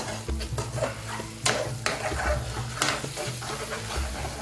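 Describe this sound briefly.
Metal spoon stirring a thick curry sauce in a steel frying pan over a high gas flame, scraping and knocking against the pan many times while the sauce sizzles.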